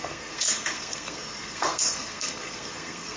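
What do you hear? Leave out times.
Small plastic toy figurines and accessories being handled and set down, giving a handful of light clicks and taps over a steady hiss.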